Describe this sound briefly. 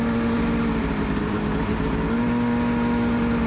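Snowmobile engine running at high, steady revs on a trail. The revs drop sharply and climb back several times as the throttle is let off and opened again.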